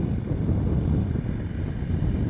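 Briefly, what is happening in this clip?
Wind buffeting the microphone: a loud, steady low rumble that wavers constantly.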